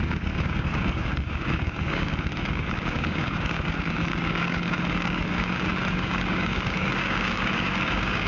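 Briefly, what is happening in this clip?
Racing go-kart engine running at speed through the whole stretch, heard onboard the kart, its pitch holding steady in stretches and shifting between them.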